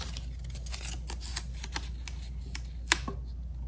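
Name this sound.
paper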